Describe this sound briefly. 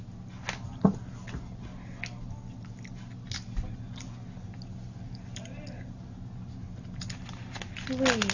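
Plastic snack wrapper crinkling and rustling in hands, in irregular bursts over a steady low hum.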